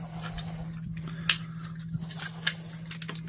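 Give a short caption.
Plastic case of a cordless-tool battery adapter being pried open by hand: several sharp plastic clicks and snaps.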